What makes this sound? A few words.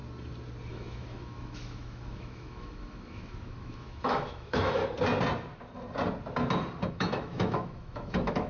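metalworking tools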